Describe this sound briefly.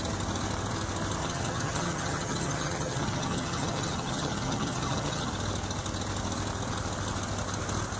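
An engine running steadily at idle: a constant low drone with rapid, even firing pulses and no change in speed.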